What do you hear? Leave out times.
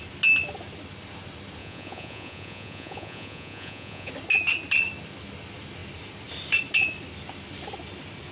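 Caged pigeons cooing faintly, with about a dozen short sharp clicks scattered throughout, some in quick pairs; the clicks are the loudest sounds.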